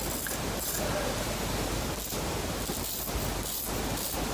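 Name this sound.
straight razor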